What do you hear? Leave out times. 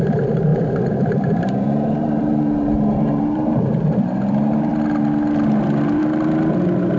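1/6 scale radio-controlled King Tiger tank driving, with a steady engine-like drone.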